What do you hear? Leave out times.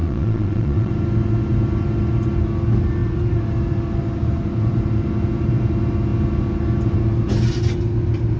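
Tigercat 822 feller buncher running steadily, its engine and hydraulics heard from inside the cab as an even hum.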